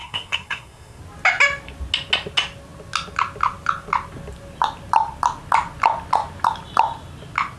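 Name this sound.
parakeet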